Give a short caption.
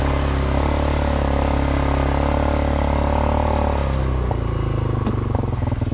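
A quad bike's (ATV's) engine running with a fast, even low throb as it pushes through tall grass and brush.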